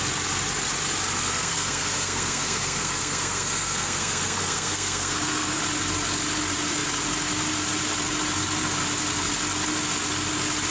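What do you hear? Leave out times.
Tractor engine running steadily under load, pulling a mounted reversible plough through the soil.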